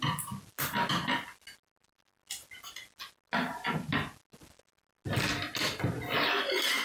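Plastic K'nex rods and connectors clicking and clattering as pieces are handled and snapped together, in several short bursts with silent gaps, the busiest and loudest from about five seconds in.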